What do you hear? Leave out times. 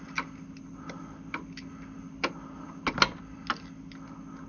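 Irregular metal clicks and scrapes of two screwdrivers prying at a small C-clip on a VW Super Beetle door pin.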